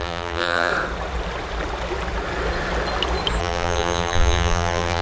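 Steady rush of creek water running over riffles, with a brief louder burst of noise just under a second in.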